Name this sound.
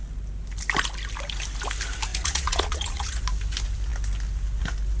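water splash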